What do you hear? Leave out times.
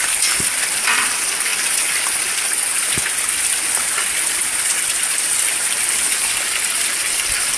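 Steady rushing water, an even hiss.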